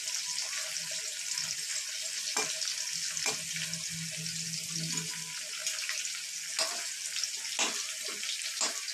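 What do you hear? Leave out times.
Potato chunks frying in hot oil in a metal kadai, a steady sizzle throughout. A metal spatula clicks and scrapes against the pan now and then as the potatoes are turned.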